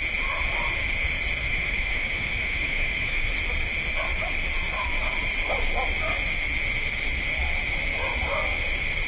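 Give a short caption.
Night insect chorus of crickets and cicadas, a steady high-pitched drone, with distant dogs barking on and off.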